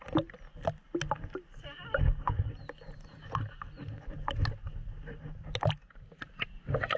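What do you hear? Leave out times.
Pool water sloshing and splashing against a camera held at the surface and dipped under, with muffled underwater gurgling and irregular knocks.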